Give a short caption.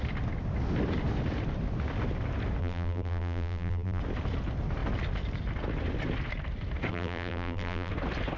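Heavy wind buffeting on the microphone, a continuous rumble with irregular knocks and rattles, as from a camera carried on a fast ride down a rough dirt track.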